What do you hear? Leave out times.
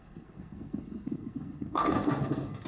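Bowling ball rolling down a lane with a low rumble.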